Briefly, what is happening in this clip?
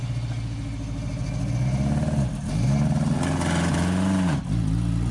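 Classic Alfa Romeo coupé race car's four-cylinder engine idling.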